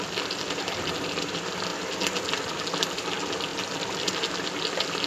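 Blended onion-tomato masala bubbling and sizzling in hot oil in a large kadhai, a steady hiss studded with small irregular pops, as the masala is fried down (bhunai) with freshly added spices.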